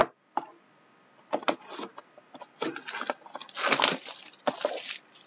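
A stiff white cardboard trading-card box being handled and opened on a table: scraping, rubbing and rustling of the cardboard, with sharp clicks and knocks. It is busiest and loudest about two and a half to four and a half seconds in.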